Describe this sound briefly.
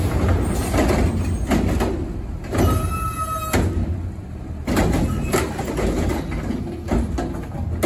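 Diesel recycling truck running.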